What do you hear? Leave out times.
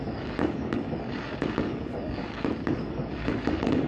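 Aerial fireworks going off.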